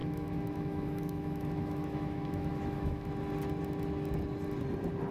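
Airbus A319 cabin noise during the landing rollout: a steady low rumble of the wheels on the runway under the engines' hum, with several steady whining tones. Two of the tones cut out near the end.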